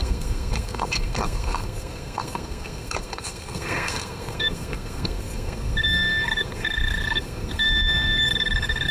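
Clicks of soil being worked in a hole, then a Garrett handheld pinpointer beeping: a short blip about halfway, two short tones, and then a long steady tone near the end as the probe sits close to a metal target in the soil.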